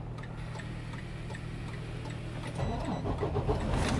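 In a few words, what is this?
truck engine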